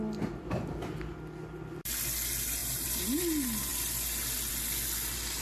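Water running steadily from a kitchen tap into a sink, starting abruptly about one and a half seconds in.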